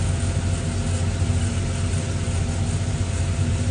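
Sumitomo hydraulic excavator's diesel engine running steadily at low speed, heard from the operator's seat.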